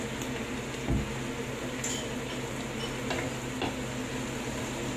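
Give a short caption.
Vegetables sizzling steadily in a nonstick frying pan over a gas flame, water just added to the stir-fry.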